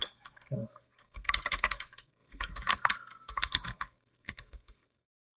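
Typing on a computer keyboard: quick runs of keystrokes that stop about five seconds in.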